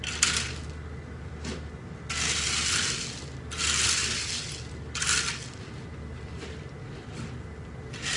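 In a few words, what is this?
rake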